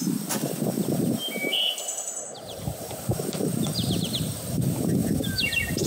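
Small birds chirping in short, rapid trills, several times, over low, irregular rustling and soft knocks.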